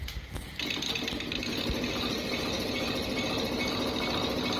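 Diesel fuel injection pump test bench starting up about a second in, then running steadily as it drives a truck's injection pump through its coupling, with a mechanical rattle; a few short knocks come just before it starts.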